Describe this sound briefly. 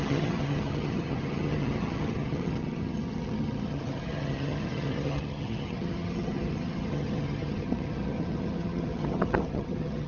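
Scania OmniCity N230UD double-decker bus heard from inside the passenger saloon while moving.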